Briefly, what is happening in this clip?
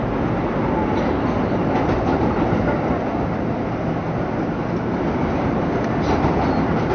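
R160 subway car running at speed, heard from inside the car: a steady rumble of wheels and running gear.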